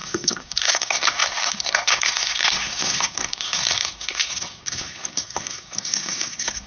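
Paper wrapper of a roll of nickels being torn open and crumpled, a dense crackle lasting about four seconds. Then nickels click against one another as they are spread out by hand.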